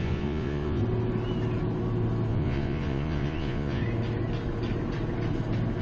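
Tractor's diesel engine running steadily under load while pulling a plough, heard from inside the cab as a steady low drone.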